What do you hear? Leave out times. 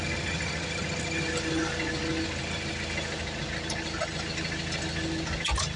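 Vehicle engine running low and steady at slow speed, heard from inside the cabin.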